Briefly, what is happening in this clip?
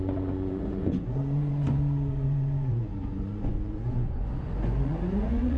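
Refuse truck under way.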